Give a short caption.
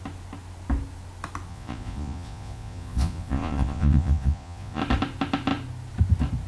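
Computer keyboard keystrokes and mouse clicks: irregular single clicks, with a few quick runs of keystrokes and some duller knocks on the desk. A steady low hum sits underneath.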